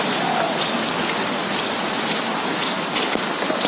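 Steady rain falling, an even hiss flecked with small drop ticks. A single sharp click about three seconds in is the loudest sound.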